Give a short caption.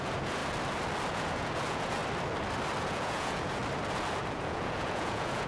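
Heavy storm surf breaking and sloshing over and around a jetty, with strong wind, as one steady, loud roar.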